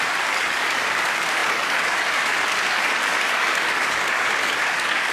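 A large hall audience applauding steadily, many hands clapping at once.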